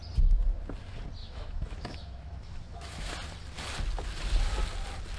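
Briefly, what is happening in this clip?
Handling noise.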